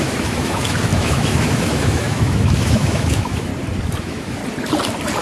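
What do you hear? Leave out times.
Wind buffeting the microphone over the wash of river water against rocks.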